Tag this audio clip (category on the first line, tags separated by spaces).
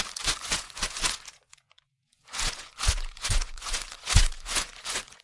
Sound effects > Objects / House appliances
bag candy container crinkle foley plastic shake snack twist wrap wrapper wrapping